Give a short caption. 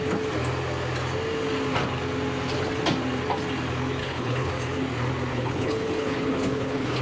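JCB backhoe loader's diesel engine running steadily under load, heard from the operator's cab, with a hum whose pitch shifts as the backhoe is worked. A few sharp clanks stand out.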